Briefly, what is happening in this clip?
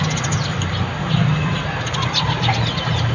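Birds calling.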